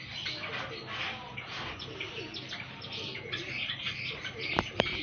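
A flock of Java sparrows chirping and twittering in short, busy calls, with low cooing beneath them. Two sharp clicks near the end.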